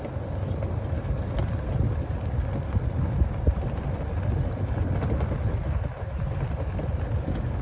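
Steady low rumble of a tractor-towed train of seat-cars rolling on knobbly tyres over a dirt track, with wind buffeting the microphone.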